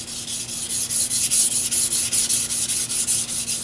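A carbon-steel (white steel #2) Tojiro petty knife blade scraping back and forth on a wet Shapton Pro whetstone in quick, even strokes, several a second. The blade is being thinned near its tip.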